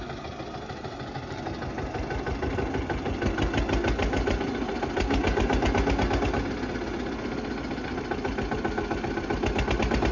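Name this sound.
tractor engine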